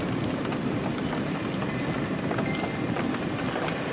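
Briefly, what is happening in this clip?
Steady rain noise.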